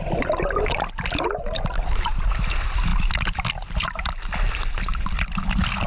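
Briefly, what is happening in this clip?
Pond water splashing and sloshing around a waterproof camera held by a swimmer as it dips under and comes back above the surface, with muffled underwater gurgling and bubble crackle and a constant low rumble.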